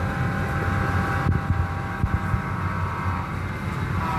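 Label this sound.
model train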